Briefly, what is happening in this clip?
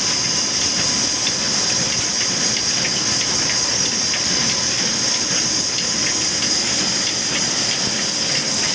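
Old diesel engine running steadily, driving flat belts over spinning pulleys to a vertical band saw, with a loud constant high hiss over the machinery.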